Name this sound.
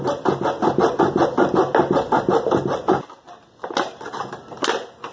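hand saw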